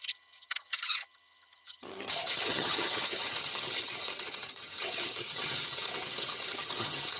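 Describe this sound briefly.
AC transformer buzzbox stick welder striking an arc with a 6013 electrode on rusty steel.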